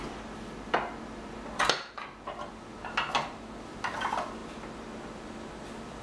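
Oil stones in wooden boxes being handled and stacked on a wooden workbench: a run of wooden knocks and clatters, the sharpest about one and a half seconds in.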